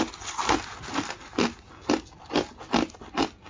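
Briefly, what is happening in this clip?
Crushed ice being bitten and chewed close to the microphone.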